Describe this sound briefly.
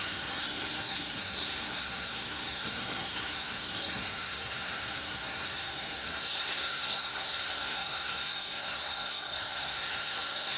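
Vertical log band saw running steadily as it cuts a large pine log on its carriage: a continuous loud mechanical whine and rasp.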